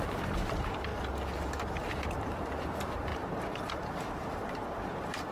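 Car interior noise: a steady low engine and road rumble that drops away about three seconds in, with scattered small clicks and rustles.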